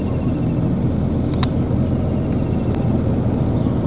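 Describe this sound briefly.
Car engine idling, heard from inside the cabin.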